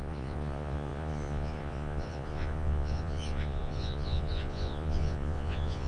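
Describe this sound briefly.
Wind buffeting the microphone as a steady low rumble.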